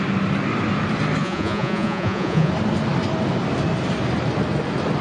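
Steady hubbub of a busy outdoor street-food market: a dense wash of crowd chatter and background noise at an even level.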